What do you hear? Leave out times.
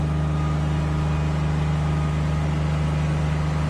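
Wood-Mizer LT40 Wide band sawmill running steadily as its head saws a slab off a Southern Yellow Pine log.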